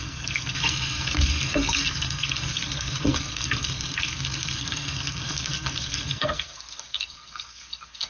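Battered gimmari (fried seaweed rolls) sizzling in shallow oil in a square frying pan, with a few sharp clicks of metal tongs against the pan and the wooden board as the rolls are lifted out. The sizzling stops abruptly about six and a half seconds in.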